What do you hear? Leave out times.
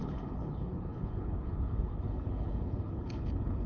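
Steady low rumble of street traffic.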